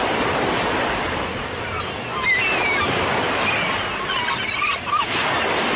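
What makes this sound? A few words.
ocean waves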